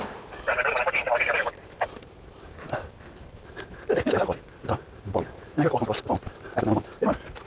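A long-handled brush scrubbing on the van's roof for about a second, then muffled talking in the background.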